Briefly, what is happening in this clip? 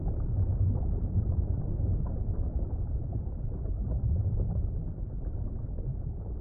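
Underwater ambience: a continuous muffled, low rumble of water, swelling louder now and then, with a few faint ticks.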